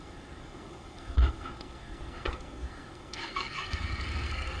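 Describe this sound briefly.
A single sharp knock.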